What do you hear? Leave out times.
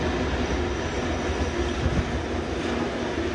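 Heritage passenger train running through the station behind a 422 class diesel-electric locomotive.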